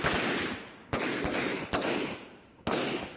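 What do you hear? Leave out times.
Several AK-pattern rifles firing single shots, about nine irregularly spaced cracks from different shooters, each ringing out in a long echo that overlaps the next.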